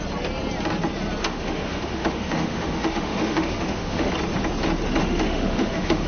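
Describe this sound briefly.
Indistinct voices over a steady low rumble, with frequent small knocks and clicks.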